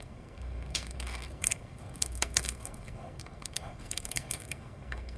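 Flush side cutters snipping excess dovetail tabs off 3D-printed plastic trays: a scattered series of sharp clicks and snaps, with light knocks from the plastic parts being handled.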